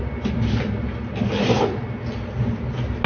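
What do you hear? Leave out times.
Bricklaying: a steel trowel clinking and tapping on hollow clay bricks and mortar, in scattered knocks.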